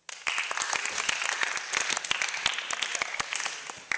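An audience applauding. The clapping starts abruptly just after the start, is dense and loud, and thins out near the end.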